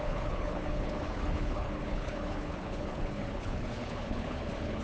The Glebe, Ottawa, ON, Canada - Walking by a Construction Zone
Recorded with an H5 portable microphone by four cement mixing trucks in a residential are. It was an extremely windy day, so it wasn't optimal conditions for recording.
24 October 2016